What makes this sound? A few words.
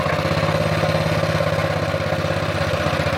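mini bike engine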